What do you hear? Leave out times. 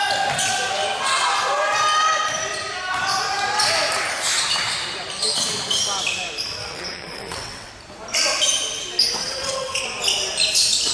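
Basketball game play on a hardwood gym floor: a ball bouncing with repeated sharp knocks, mixed with voices from players and spectators, all echoing in the gymnasium.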